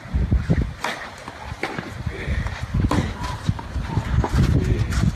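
Tennis ball struck by racquets in a rally on a hard court: a serve about half a second in, then three more sharp pops roughly a second or more apart, over a low rumble.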